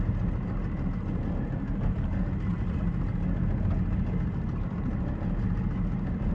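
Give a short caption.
Small motorboat's engine running steadily, a low, even drone with no change in speed.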